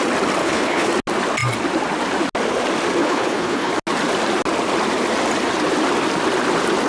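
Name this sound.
river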